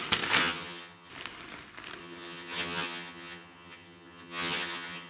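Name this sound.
plastic bag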